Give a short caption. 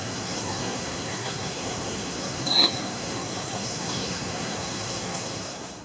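Killdeer calling.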